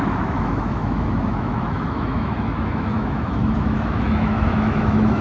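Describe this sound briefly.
Twin-engine jet airliners on final approach passing low overhead.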